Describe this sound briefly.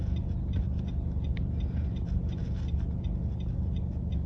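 City street background.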